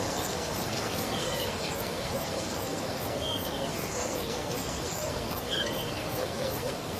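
Open savanna ambience: a steady hiss of background noise with faint, brief bird chirps scattered through it, and a faint high ticking repeating about two or three times a second.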